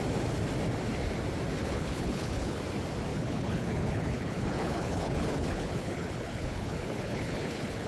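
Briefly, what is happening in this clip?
Sea waves surging and breaking, swelling several times.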